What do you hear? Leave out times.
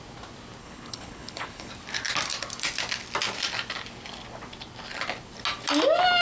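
Scattered light clicks and knocks.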